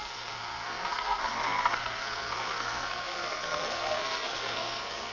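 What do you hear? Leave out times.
An H0-scale model train running on its track.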